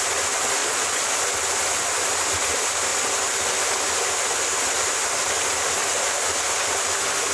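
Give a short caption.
Steady rush of a small mountain waterfall falling into a rock pool.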